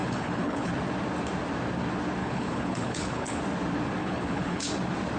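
Plastic Lego bricks clicking as they are handled and pressed together: a few scattered small, sharp clicks, the sharpest about four and a half seconds in, over a steady low hum.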